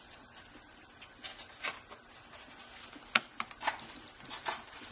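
A few light, scattered clicks and taps of a small precision screwdriver and screws being handled against the opened Kindle Fire HD's frame as the screws go back in, the sharpest about three and a half seconds in.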